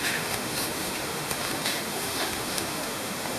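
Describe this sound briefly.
Duct tape being wrapped and pressed by fingers around a headphone cable: faint, scattered crinkles and small clicks.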